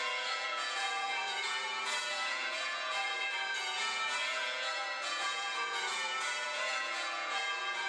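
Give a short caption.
A ring of eight church bells being rung in changes: a fast, unbroken sequence of overlapping bell strikes with a steady level.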